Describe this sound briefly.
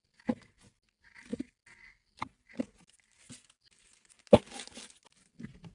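Wrapped soap bars and small cardboard soap boxes set down one after another in a wooden drawer.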